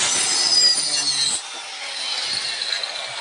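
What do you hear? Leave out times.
Handheld electric saw cutting plywood.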